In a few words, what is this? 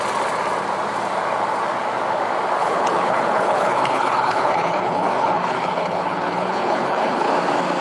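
car engine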